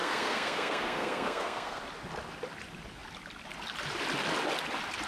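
Small waves washing against a rocky beach, with a second swell of surf about three and a half seconds in, and some wind on the microphone.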